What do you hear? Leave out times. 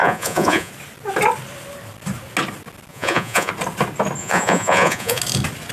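Plastic back cover of an LG slim CRT television being unscrewed and pulled off: irregular clicks, small metallic clinks and knocks of screws and plastic being handled.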